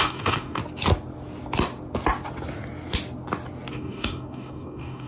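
Tarot cards being laid out one at a time onto a table for a spread: a series of sharp card snaps and taps, about a dozen, at irregular intervals.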